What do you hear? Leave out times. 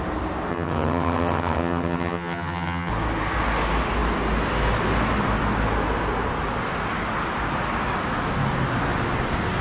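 Road traffic.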